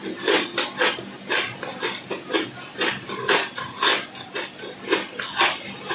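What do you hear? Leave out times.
Chunk of freezer frost crunched in the mouth.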